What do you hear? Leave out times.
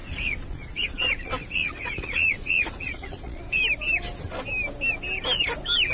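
A flock of three-month-old Silkie and Ayam Cemani chickens peeping and cheeping continuously, many short high chirps overlapping one another, with scattered light taps.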